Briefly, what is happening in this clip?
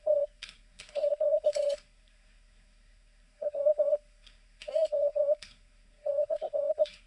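Morse code practice audio: a single steady beep keyed into dots and dashes at 20 words per minute character speed, one character at a time with long pauses between characters (Farnsworth spacing). Computer keyboard keystrokes click in the gaps as each character is copied.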